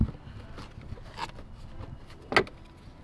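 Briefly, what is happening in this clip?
A handful of sharp plastic clicks and knocks as the stock plastic airbox housing is pried and pulled loose from its mounts.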